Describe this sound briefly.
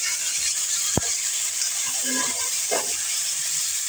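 Fish heads and tail pieces sizzling in hot oil with onions in a kadai, being stirred with a metal ladle.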